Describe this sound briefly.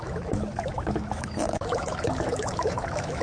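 Rain runoff pouring steadily out of a French drain's outlet pipe through a curb opening and splashing into the street gutter, the drain carrying off a strong flow collected from the yard.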